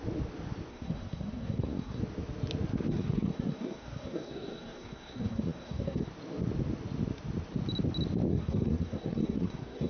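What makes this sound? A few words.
airplane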